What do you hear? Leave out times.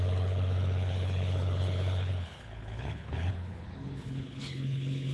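John Deere 4640 tractor's six-cylinder diesel engine running under heavy load while pulling a weight sled.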